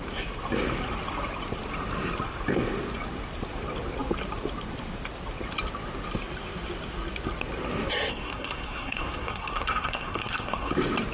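Underwater sound of a scuba dive: a diver's exhaled bubbles gurgling, with scattered sharp clicks and a louder rush of bubbles about seven and a half seconds in.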